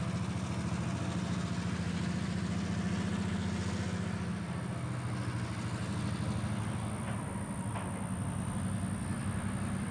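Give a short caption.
Diesel switcher locomotive's engine running steadily as it moves a train of covered hopper cars.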